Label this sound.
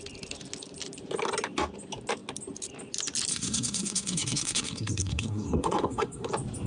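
ratchet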